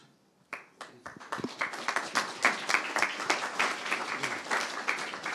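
Audience applauding. The clapping starts about a second in, swells, and dies away near the end.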